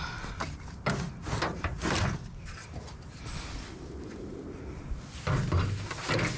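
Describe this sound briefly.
Rattling and knocking of curbside junk being handled and shifted.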